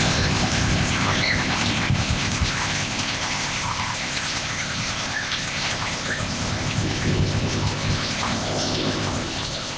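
Fountain water splashing steadily, like light rain, cutting off abruptly near the end.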